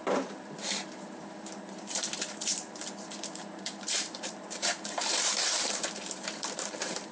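Foil-wrapped hockey card packs crinkling and rustling as they are handled, with scattered sharp clicks. A longer, louder crinkle comes about five and a half seconds in.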